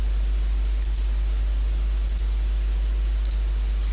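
Computer mouse button clicks, three pairs of short sharp clicks about a second apart, over a steady low hum.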